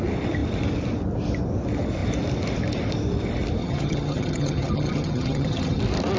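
Steady low background rumble with a single sharp click near the end, from hands working a baitcasting reel and its line.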